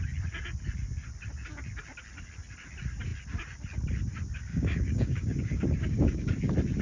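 A flock of mallards and white domestic ducks calling, many short quacks overlapping, over a steady hiss. A low rumble gets louder about four and a half seconds in.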